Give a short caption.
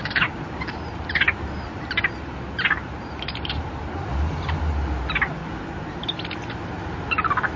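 Gray langurs wrestling, giving a rapid series of short, high calls.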